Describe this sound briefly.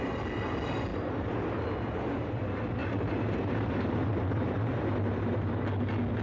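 Double-stack intermodal freight train's well cars rolling past: a steady rumble of steel wheels on rail, with scattered small clicks and a faint high whine that comes and goes.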